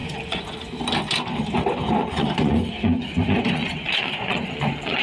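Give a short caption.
SANY 220 excavator's diesel engine running under load while its steel bucket digs and scrapes through broken rock, with repeated knocks and clatter of stones against the bucket.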